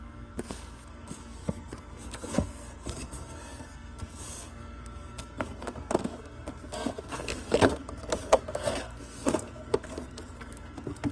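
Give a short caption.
A cardboard box and clear plastic blister packaging being opened and handled.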